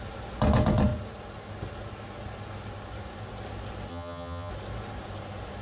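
A metal spoon rapped about four times in quick succession against the rim of an enamel cooking pot about half a second in, knocking off the curry after stirring, then a steady low background hiss.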